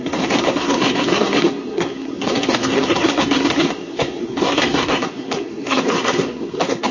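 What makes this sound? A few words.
power hammer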